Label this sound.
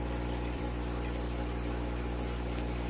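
hum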